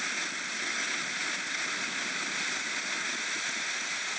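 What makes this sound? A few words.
firework fountain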